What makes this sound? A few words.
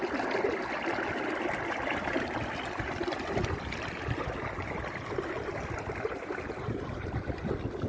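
flowing water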